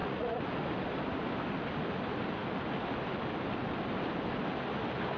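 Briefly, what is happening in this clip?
River water rushing steadily over a small rocky cascade, a constant rush.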